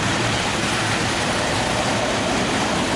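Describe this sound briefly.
Steady rushing of a flowing stream.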